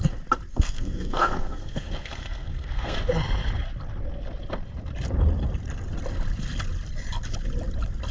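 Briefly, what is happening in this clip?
Sea water sloshing and bubbling around an action camera, with scattered clicks and a steady low rumble.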